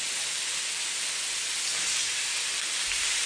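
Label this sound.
food sizzling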